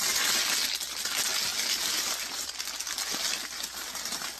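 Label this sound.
plastic bag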